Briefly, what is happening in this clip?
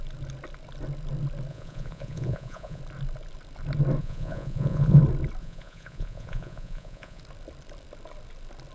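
Muffled underwater water movement heard through a submerged camera's waterproof housing, a steady low rumble with scattered knocks and bumps.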